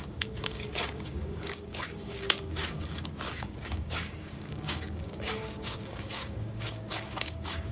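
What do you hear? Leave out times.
Pink cloud slime mixed with instant snow being kneaded and stretched by hand.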